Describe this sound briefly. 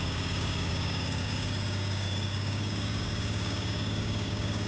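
Kohler V-twin engine of a 1998 Craftsman garden tractor running steadily.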